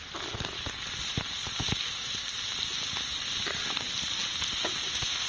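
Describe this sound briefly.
Stir-fried vegetables, a heap of bean sprouts and shredded leek, sizzling steadily in a frying pan over a wood fire, with a few sharp clicks and taps.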